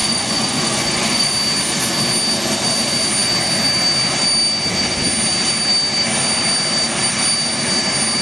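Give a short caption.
Avro Vulcan's Rolls-Royce Olympus turbojets running on a ground run.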